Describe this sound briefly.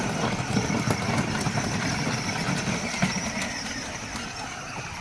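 Ride-on electric toy jeep's motors and gearboxes whining steadily while its plastic wheels churn through muddy water and gravel.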